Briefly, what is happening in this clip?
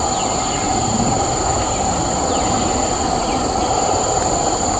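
Steady high-pitched insect chorus, trilling without a break.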